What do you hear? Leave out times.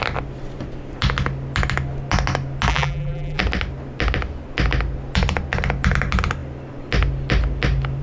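Continuous typing on a Finalkey V65 R2 mechanical keyboard with lubed KTT Kang White linear switches, ABS Cherry-profile keycaps and a polycarbonate plate, tape-modded and foamed inside: a rapid, unbroken stream of key clacks.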